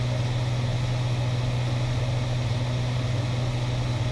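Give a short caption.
Beriev Be-103 twin piston-engine amphibian in cruise: a steady, unchanging low drone of engines and propellers, with a rush of airflow over the microphone.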